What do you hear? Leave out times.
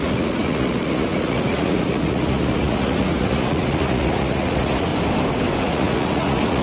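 Steady rushing roar of ocean surf on the coast, an even unbroken noise that swells gently now and then.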